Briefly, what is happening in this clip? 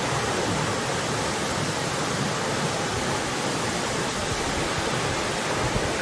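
Steady rushing noise of a waterfall.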